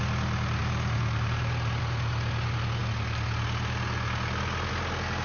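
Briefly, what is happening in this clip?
Case backhoe loader's diesel engine running steadily at low speed.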